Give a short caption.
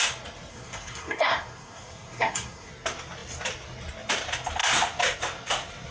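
Nerf foam-dart blasters firing.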